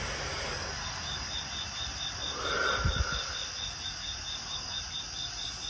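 A cricket chirping steadily at about five pulses a second, starting about a second in, over a low background hum. A brief low thump comes about three seconds in.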